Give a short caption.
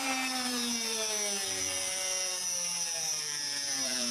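Dremel rotary tool with a cutoff wheel running at high speed, grinding a slot into a stripped steel pocket-clip screw head.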